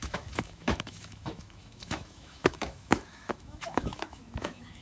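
Footsteps and close knocks, irregular, about two or three a second, loudest a little past the middle.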